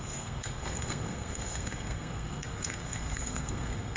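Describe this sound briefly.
A few sharp, separate metallic clicks and taps from small hardware and a tool being handled as the nut on a trunk-support pivot bolt is backed off to set slight drag.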